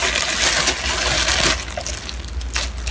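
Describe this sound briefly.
Thin plastic wrapping crinkling and rustling as a power cord is pulled out of its plastic bag by hand.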